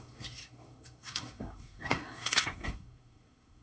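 Paper and thin metal being handled on a craft mat: a handful of light taps and clicks as die-cut cardstock, vellum and a metal cutting die are set down, with a quick cluster of taps about two seconds in.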